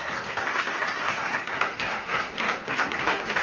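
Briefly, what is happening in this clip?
Audience applauding, steady hand-clapping.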